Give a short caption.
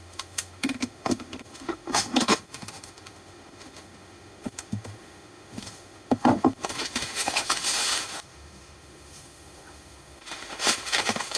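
Close-up handling and packing sounds: sharp clicks and clinks of a clear spoon and a clear plastic container being picked up and set down, mixed with short bursts of rustling and scraping.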